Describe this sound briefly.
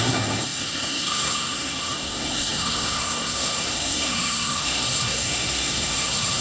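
The band saw of an old sawmill, built in 1938, running and cutting lengthwise through a poplar log, a loud steady mechanical noise.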